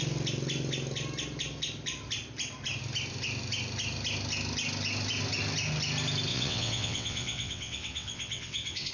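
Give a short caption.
Fischer's lovebird chattering in a long, fast trill (ngekek).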